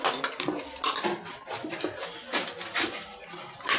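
Spoons clinking and scraping on ceramic plates as several people eat, with a run of small, sharp clinks, the loudest about half a second in and again near the end.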